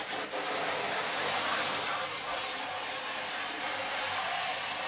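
Kärcher pressure washer spraying a steady jet of water onto a screen-printing screen, a constant hiss of spray on the mesh as it washes out the exposed emulsion. It is run gently, a little stronger than a garden hose.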